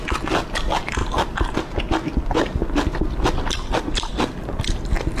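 Close-miked chewing and biting of a mouthful of enoki mushrooms in chili sauce: a quick, irregular run of wet crunches.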